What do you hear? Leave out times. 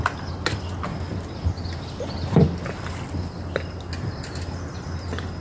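Scattered knocks and bumps of a small homemade boat being boarded as a person steps down into it and settles in.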